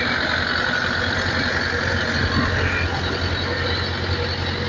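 YTO EF604 tractor's diesel engine running steadily at about 1,400–1,500 rpm, driving a thresher through its power take-off, with the threshing machine running along.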